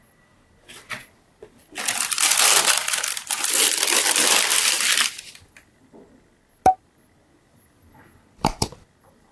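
Shoebox tissue paper crinkling for about three and a half seconds as a leather sneaker is pulled out of it, followed by a few short, sharp clicks and taps as the shoe is handled.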